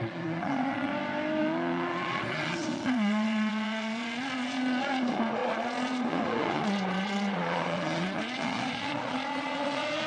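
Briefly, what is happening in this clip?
Drift cars revving hard through their runs, led by a Nissan 350Z: engine pitch climbs and drops again and again as the throttle is worked, over the hiss and squeal of sliding tyres.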